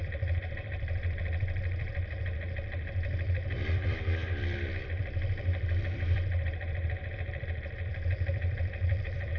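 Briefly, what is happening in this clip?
Classic motorcycle engines idling steadily, the nearest being a Norton 750 Commando's air-cooled parallel twin.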